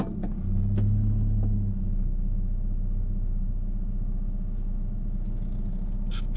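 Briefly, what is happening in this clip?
Vehicle engine idling steadily, heard from inside the cab, as a low even hum.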